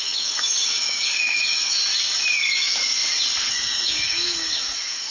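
Forest ambience by a small stream: birds chirping in short calls over a steady background hiss, with a steady high-pitched whine throughout. It fades out near the end.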